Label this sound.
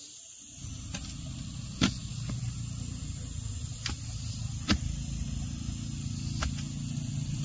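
knocking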